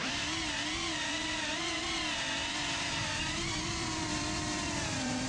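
GEPRC CineLog35 cinewhoop's brushless motors and ducted propellers whining. The sound drops away briefly near the start, then comes back and holds a fairly steady, slightly wavering pitch as the drone cruises, sagging a little near the end.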